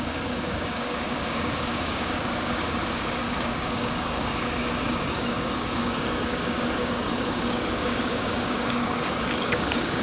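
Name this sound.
bus engine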